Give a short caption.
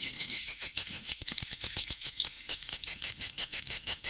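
A flock of swiftlets calling: a continuous, dense, high-pitched twittering.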